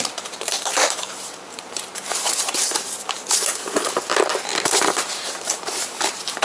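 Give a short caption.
A small cardboard shipping box being opened by hand.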